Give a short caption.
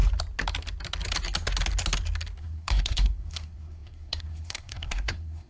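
Typing on a computer keyboard: rapid, uneven runs of key clicks with brief pauses, over a low steady hum.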